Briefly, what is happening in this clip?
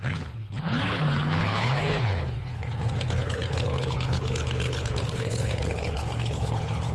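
Mega truck's blown methanol engine revving hard in several quick rising and falling surges.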